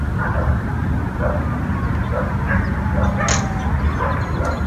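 A dog barking repeatedly, about once a second, over a steady low rumble, with one sharp click a little after halfway.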